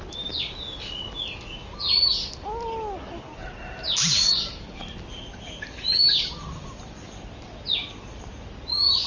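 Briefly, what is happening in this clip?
Small birds chirping on and off.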